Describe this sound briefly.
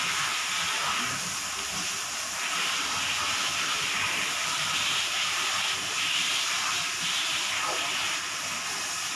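A steady hiss that swells and fades a little, with no clear animal calls or knocks.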